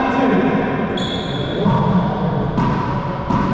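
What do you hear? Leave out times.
Racquetball hits and bounces echoing in an enclosed court: a rubber ball repeatedly strikes racquets, walls and the hardwood floor at irregular intervals.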